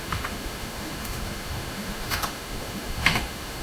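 A handful of faint, scattered computer keyboard keystrokes, single taps a second or so apart.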